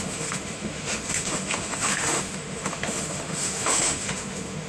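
A clear plastic zip bag rustling as it is handled and a small cardboard sleeve is pulled out of it, with scattered light clicks and taps; the sharpest comes about four seconds in.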